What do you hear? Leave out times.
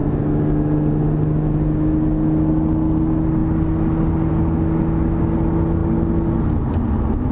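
2020 Lotus Evora GT's supercharged V6 engine running at a steady drone under road noise while driving.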